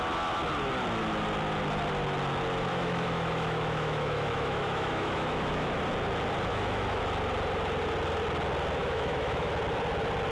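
Racing motorcycle engine heard from an onboard camera, very loud and distorted with wind rush. The engine note falls about half a second in as the revs drop going into the bend, then builds again toward the end as it drives out onto the straight.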